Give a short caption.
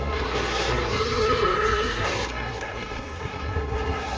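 Racing cars passing at speed around a circuit: two passes, each engine's high-pitched note sliding down as the car goes by.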